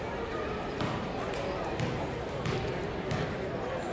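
A basketball bouncing a few times on the hardwood gym floor as the shooter sets up a free throw, over the murmur of crowd voices.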